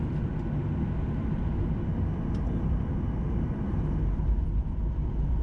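Passenger airliner's engines, a steady low rumble with a faint hum, swelling slightly near the end.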